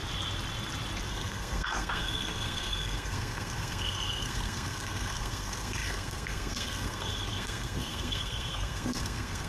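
Thick spinach gravy bubbling and sizzling in a non-stick pan while a spatula stirs paneer cubes into it, with a few knocks of the spatula against the pan, the loudest about one and a half seconds in.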